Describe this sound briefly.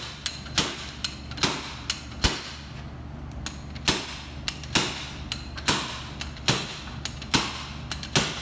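Slide hammer on a three-jaw puller being yanked over and over.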